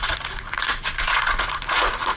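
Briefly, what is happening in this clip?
Foil wrapper of a Panini Contenders Optic basketball card pack crinkling and tearing as it is opened by hand, in many short, sharp crackles and rustles.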